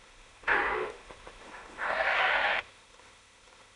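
A woman crying out in anguish: a sudden short sobbing cry about a second in, then a longer, louder wail about a second later.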